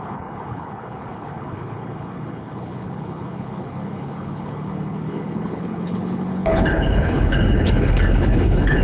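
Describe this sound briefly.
A distant train approaching with a slowly swelling rumble.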